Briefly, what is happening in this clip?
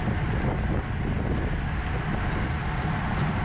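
Steady wind rushing over the microphone of a camera riding along on a road bike at race speed, with road noise from the bike underneath.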